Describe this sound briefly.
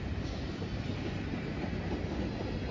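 Freight train of covered hopper cars rolling past: a steady rumble of steel wheels on rail, with scattered clicks and knocks from the wheels and cars.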